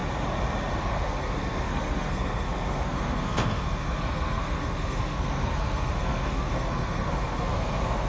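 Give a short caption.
The Freightliner M2's 285 hp Cummins ISC diesel runs steadily while the Prentice grapple boom is folded down hydraulically.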